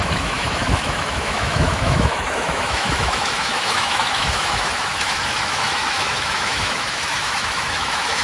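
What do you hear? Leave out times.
Stream water running steadily.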